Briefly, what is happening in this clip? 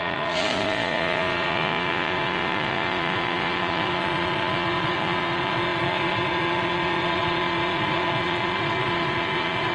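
Electric water pump running with a steady, pitched hum, switched on to spray a watering solution.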